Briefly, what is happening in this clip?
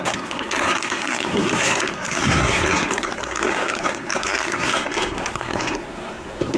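Plastic zip-lock parts bags crinkling and rustling as they are handled and lifted out of a cardboard box, with irregular crackles and some cardboard scraping.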